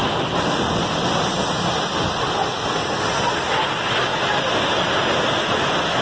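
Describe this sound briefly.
Waterfall plunging into a rock pool: a steady, loud rush of falling water.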